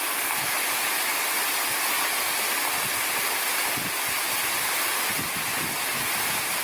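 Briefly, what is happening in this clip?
Steady rushing noise.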